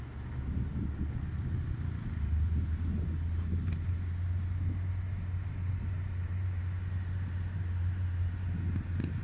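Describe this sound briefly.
Heavy diesel engines running steadily at a Caterpillar excavator loading coal into a Tata dump truck.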